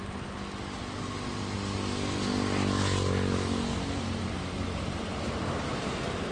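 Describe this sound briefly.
Busy street traffic with a steady background of engines.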